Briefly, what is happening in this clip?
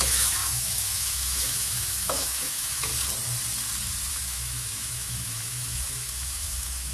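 Starch noodles and tomatoes sizzling in an aluminium pan while a spatula stirs and tosses them, with a steady frying hiss and scattered clicks and scrapes of the spatula against the pan.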